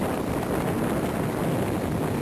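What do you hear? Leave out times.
Steady, loud rush of wind buffeting the microphone over road and traffic noise, recorded from a vehicle moving along a busy road beside heavy trucks.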